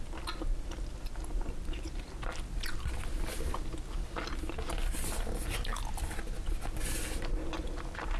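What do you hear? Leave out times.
Close-miked chewing of Hubba Bubba bubble gum: irregular wet smacks and clicks of the mouth working the gum.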